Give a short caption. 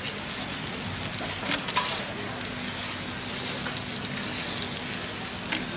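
Food frying on a hot pan, a steady sizzle with crackles and spits, over a low steady hum.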